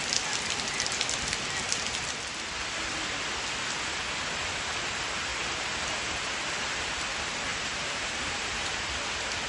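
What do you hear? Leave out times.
Chickens peeping in a quick run of short, falling chirps.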